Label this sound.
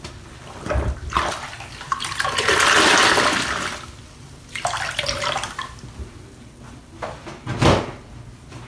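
sponge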